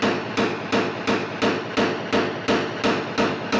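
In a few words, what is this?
hammer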